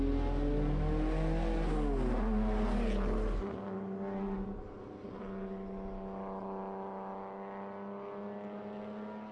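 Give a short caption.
Cars accelerating away, led by the note of the Nissan Stagea's RB26DETT twin-turbo straight-six.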